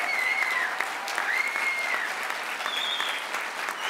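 A roomful of people applauding, steady clapping, with a few high held calls rising over it.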